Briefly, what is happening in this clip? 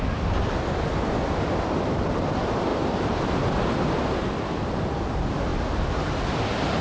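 Small surf breaking and washing up a sandy beach, the sound swelling and ebbing as each wave comes in.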